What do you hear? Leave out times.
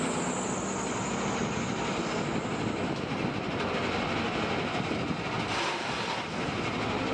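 JCB backhoe loader's diesel engine running under load and revving up and down as the front bucket works sand and gravel. A high whine swells and fades several times over it.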